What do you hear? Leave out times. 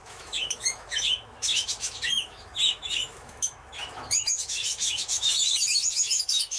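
A group of lovebirds chirping and chattering in rapid, high-pitched bursts, with a few denser spells of calling.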